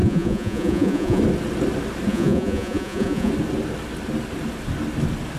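Thunder rumbling low and unevenly for several seconds, fading near the end, over steady rain.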